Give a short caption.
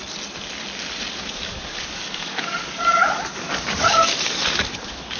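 Mountain bike tyres rolling over the leaf-littered, muddy trail, with crackling rustles as riders pass.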